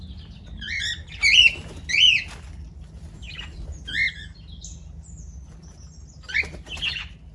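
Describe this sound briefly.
Small aviary parrots calling.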